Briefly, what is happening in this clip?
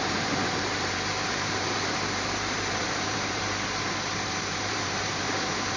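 Turbine condenser backwash water jetting out in a heavy spray and splashing against a wooden board.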